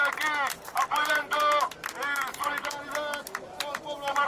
Speech done by a Morocco activist along the spanish revolution of the 15th of may. This is something it has taken place in Barcelona, but it must happen everywhere.